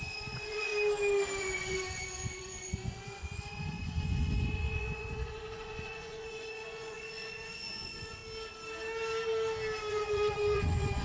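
Electric ducted fans of a radio-controlled A-10 Warthog model jet giving a steady high whine, swelling and sliding a little in pitch as the model passes. Wind buffets the microphone about three and a half seconds in and again near the end.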